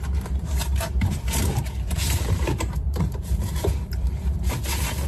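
Scraping and rustling handling noise in two stretches, over a steady low hum.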